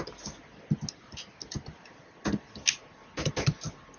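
Computer keyboard being typed on: short, irregular key clicks, a few at a time with brief pauses between.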